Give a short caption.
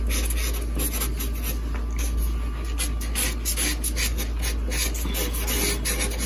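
Sharpie marker drawing on paper: many short, irregular scratchy strokes one after another, over a steady low hum.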